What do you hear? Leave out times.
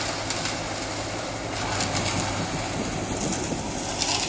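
Diesel engine of a self-loading concrete mixer running steadily, with a constant low hum under a noisy rumble.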